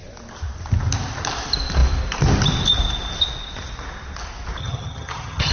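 A table tennis ball clicking sharply off bats and the table several times in the first three seconds, with short high squeaks from sports shoes on the hall floor.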